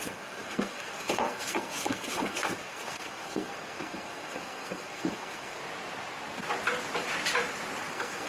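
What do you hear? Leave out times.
Scattered clinks and knocks of disassembled diesel engine parts being handled and set down into a plastic crate.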